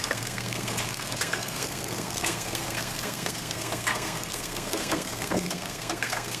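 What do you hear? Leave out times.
Hail and heavy rain falling on a paved street: a dense, steady hiss of rain dotted with many sharp ticks of hailstones hitting the pavement and vehicles.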